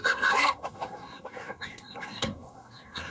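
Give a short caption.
Backyard hens clucking in their coop over a steady hum.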